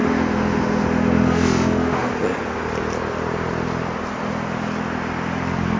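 Steady low engine or motor drone at an even pitch, swelling about one and a half seconds in and easing soon after, over outdoor background noise, with one short tick near the swell.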